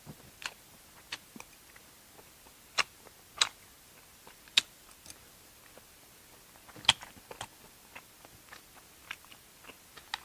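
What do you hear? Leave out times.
Close-up eating sounds: irregular light clinks of a metal fork and spoon on ceramic plates, with chewing and the crunch of cucumber slices.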